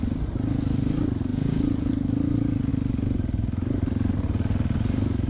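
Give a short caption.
Sherco 450 enduro motorcycle's four-stroke single-cylinder engine, heard from the bike itself, running hard along a rough trail with the revs rising and falling as the throttle opens and closes. Scattered knocks and clatter come from the bike over rough ground.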